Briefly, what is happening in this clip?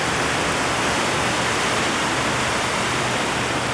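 Steady rushing of wind and water heard from aboard a moving canal tour boat, with the boat's engine humming low beneath it.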